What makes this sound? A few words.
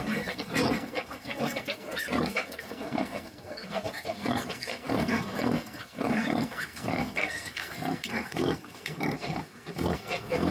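pig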